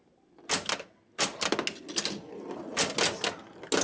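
Bally Medusa pinball machine in play with no sound from its soundboard: flippers and solenoid coils clacking in irregular bursts, starting with a single clack under a second in after a short lull.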